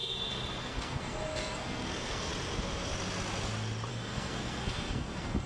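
Steady city street ambience dominated by low traffic noise, with a brief high-pitched tone just after the start.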